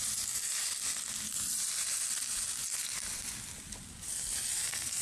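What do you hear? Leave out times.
Hot sesame oil poured over steamed fish fillets topped with raw ginger, scallions and sliced chilies, sizzling and crackling as it hits them. The sizzle swells and eases in waves as the oil is poured.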